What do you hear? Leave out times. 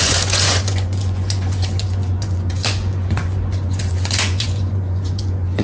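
Leaves being snapped and peeled off a head of lettuce.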